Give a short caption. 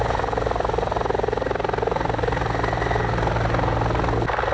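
Bell 412EPi helicopter hovering close by: steady loud rotor and twin-turbine noise with a high turbine whine on top.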